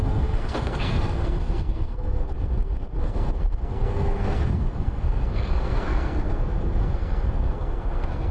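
Yamaha Jog two-stroke scooter engine revving during a wheelie, its pitch climbing twice, under a heavy rumble of wind on the microphone.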